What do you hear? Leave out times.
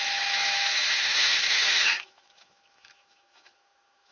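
Metal lathe running, machining a small brass rod held in its chuck: a steady whir in three long stretches that start and stop abruptly. Short clicks and taps fall in the quiet gaps between them.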